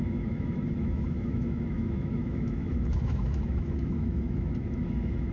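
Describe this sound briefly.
Boeing 737-800 cabin noise heard from a window seat over the wing as the jet rolls out and slows after landing: the CFM56 engines' steady hum and rumble with a few faint clicks.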